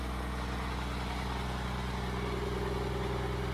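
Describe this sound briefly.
Semi truck's diesel engine idling steadily.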